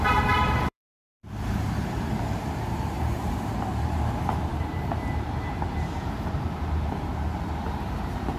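Steady city traffic rumble with a low hum and a few faint taps. A brief pitched toot sounds about half a second in, just before a short cut to silence.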